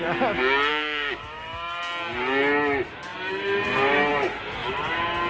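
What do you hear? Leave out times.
Cattle mooing: a run of long calls, each rising and falling in pitch, following one another with only short gaps.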